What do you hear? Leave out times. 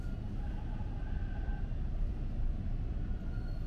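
Toronto TTC Line 2 subway train running: a loud, steady rumble of wheels on the track.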